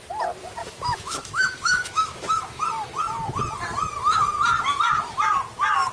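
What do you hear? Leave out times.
Young flat-coated retriever puppy whimpering.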